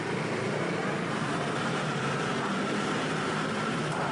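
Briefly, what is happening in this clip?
Steady street-side background noise, a hum of traffic and machinery around a street food stall.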